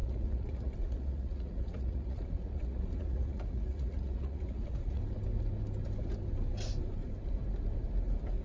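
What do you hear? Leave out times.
Steady low rumble of a 4x4's engine and drivetrain, heard from inside the cab while driving.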